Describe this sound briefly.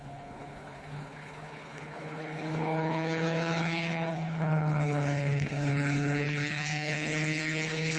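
A small hatchback race car drives past on a wet track.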